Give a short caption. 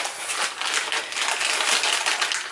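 Small metal hardware from a new ball joint kit (nuts, bolts, washers) clicking and rattling together as it is picked through by hand in its cardboard box.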